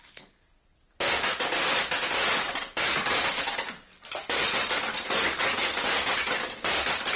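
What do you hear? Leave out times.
Hammer beating rapidly and almost without pause on the metal backplate and frame of a gutted LCD monitor panel, with glass shards crunching and shattering under the blows.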